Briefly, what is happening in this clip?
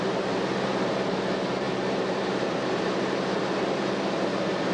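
Light aircraft in flight, heard from inside the cabin: a steady engine and propeller drone with a constant low hum and a rush of air over it.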